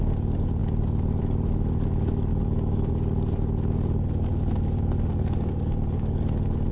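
Harley-Davidson Street Glide's V-twin engine running steadily at cruising speed, with wind and road noise.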